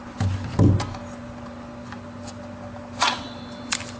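A few light clicks and taps from small plastic devices being handled while a battery pull-tab is removed, the sharpest about three seconds in, over a faint steady hum.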